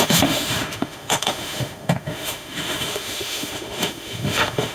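Hands handling a cardboard shipping box: a brief rubbing and scraping of cardboard at the start, then a few sharp taps and light rustles.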